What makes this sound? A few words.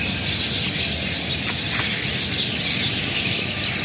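bird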